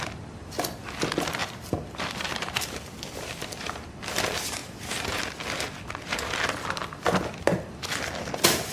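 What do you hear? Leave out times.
Sheets of paper rustling and crinkling as they are handled and sorted, with a few light knocks from a wooden drawer.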